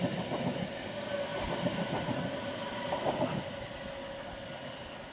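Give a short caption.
Rhein-Ruhr-Express electric multiple unit, a Siemens Desiro HC, passing below. Its wheels clatter over the rail joints in a regular clickety-clack, over a steady electric whine.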